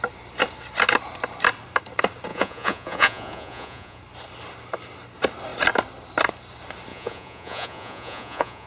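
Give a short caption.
Knife blade cutting and knocking twig stubs off a wooden hiking staff.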